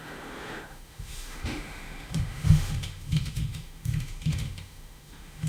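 Typing on a computer keyboard: a run of irregular, fairly quiet keystrokes.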